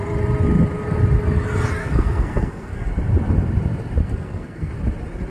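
Outdoor street noise: wind rumbling on the microphone over passing vehicle traffic.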